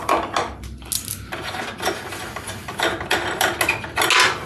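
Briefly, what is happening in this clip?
Hands working a 2021 Jeep Wrangler JL factory bumper: small clicks, rattles and clinks of nuts and parts while it is taken apart.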